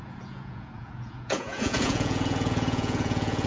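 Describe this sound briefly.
Riding lawn mower's small engine started from cold.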